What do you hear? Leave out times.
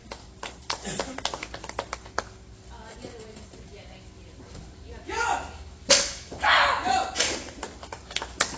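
A shout.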